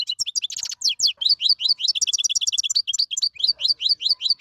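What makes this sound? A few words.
goldfinch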